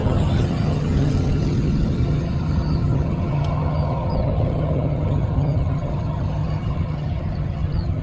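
Distant aircraft engine noise from a plane taking off, a low rumble that slowly fades away, with a few faint bird chirps.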